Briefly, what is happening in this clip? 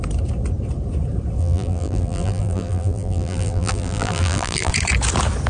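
Wind rumbling on the microphone of a phone set down on the ground.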